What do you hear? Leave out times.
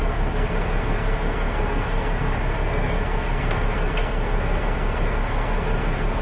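The diesel engine of a Peterbilt V100 heavy rotator wrecker running steadily at a constant speed with a deep low hum, heard close up from on the truck. A few faint, light clicks are scattered through it.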